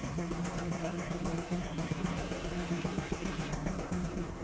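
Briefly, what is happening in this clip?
Frick 8x10 steam traction engine running a belt-driven sawmill, its exhaust beating in a rapid, even rhythm over a steady low running sound.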